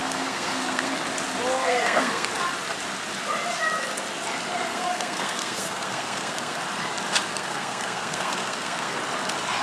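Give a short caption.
Corn kernels frying in butter in a skillet, sizzling steadily.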